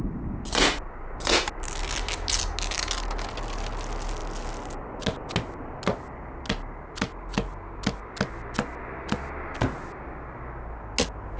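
Sharp clicks or snaps over a low rumble: two loud ones about half a second in, then about a dozen quicker, irregular ones from about four and a half to nine and a half seconds in, and one more near the end.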